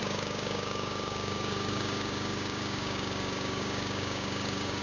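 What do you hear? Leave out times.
Husqvarna HU700F walk-behind lawn mower's Honda engine running steadily just after being pull-started.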